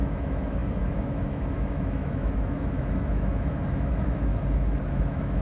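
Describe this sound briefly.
Suzuki Every Turbo's 660 cc three-cylinder turbocharged engine running steadily at high revs, near 6,000 rpm, at about 100 km/h, heard inside the cabin together with road and wind noise.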